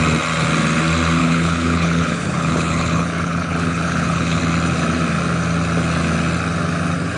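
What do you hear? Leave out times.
Tractor diesel engines running hard under load as one tractor tows another, a Swaraj, out of deep mud.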